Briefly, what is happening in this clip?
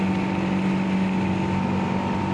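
Outrigger boat's (bangka's) engine running steadily under way, a constant, unchanging drone.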